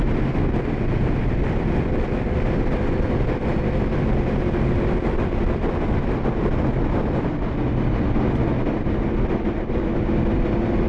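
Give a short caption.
Motorcycle riding at steady speed: wind rushing over the microphone over the steady drone of a 2021 Aprilia Tuono V4's V4 engine through an SC Project SC1-R slip-on exhaust.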